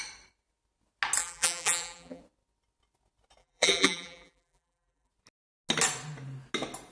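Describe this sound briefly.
Metal spoons clinking against a glass bowl as cooked baby potatoes are turned over, in irregular clusters of sharp, ringing clinks.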